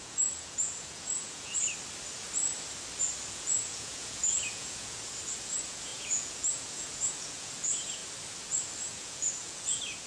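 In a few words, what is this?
animal chirps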